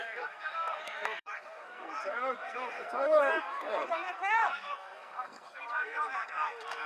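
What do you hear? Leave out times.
Overlapping, indistinct chatter and calls from many voices.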